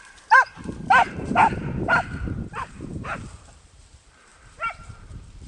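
German wirehaired pointer (drahthaar) whining and yelping in a run of short, rising-and-falling cries, about two a second at first and then a few spaced further apart. Dry grass rustles underneath through the middle of the stretch.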